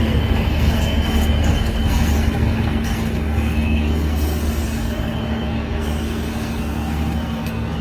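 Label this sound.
diesel locomotive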